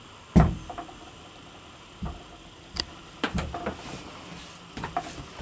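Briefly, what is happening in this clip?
Interior doors opened and shut by hand, with knob latches clicking and the doors knocking against their frames. It is a string of clicks and knocks.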